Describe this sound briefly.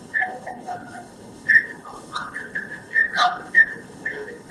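A scattered series of short, high whistle-like chirps, some gliding in pitch, over a faint steady hiss.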